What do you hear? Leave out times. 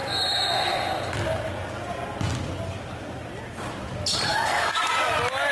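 A basketball bouncing on a hardwood gym floor, with indistinct voices of players and spectators echoing in the hall.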